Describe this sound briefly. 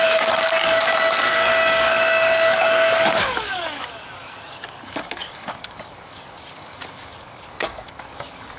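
5-ton electric hydraulic log splitter: two sharp wooden knocks.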